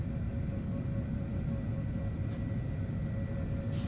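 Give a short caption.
Regional train running at steady speed, heard from the driver's cab.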